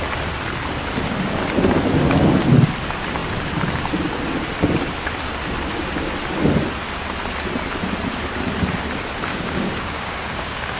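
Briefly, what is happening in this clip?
Steady rain with thunder.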